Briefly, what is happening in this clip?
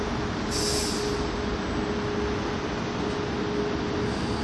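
Lisbon suburban electric multiple units at a platform.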